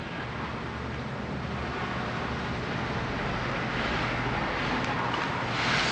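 A steady rumbling noise with a low hum underneath, slowly growing louder.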